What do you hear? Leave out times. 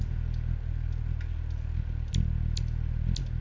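Wings of Anna's hummingbirds hovering close to the microphone: a low, steady hum that breaks off briefly several times, with short sharp high ticks scattered through.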